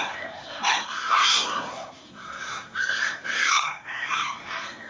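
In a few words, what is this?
puppy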